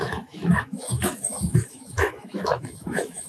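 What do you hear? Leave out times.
Silicone-coated balloon whisk stirring thick egg-yolk batter in a glass bowl.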